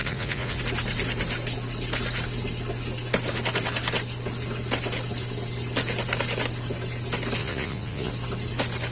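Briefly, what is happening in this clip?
Hand-scrubbing a soapy wet cloth diaper with bar soap: irregular strokes of wet fabric rubbing and squelching, over a steady low hum and water from the tap.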